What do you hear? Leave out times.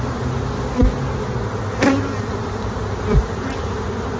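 Honeybees buzzing steadily around an opened hive, with a few sharp knocks and clicks.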